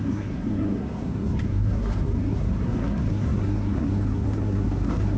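Outboard motor of the boat carrying the camera running steadily at cruising speed while keeping pace with rowing shells. A few faint clicks sound over it.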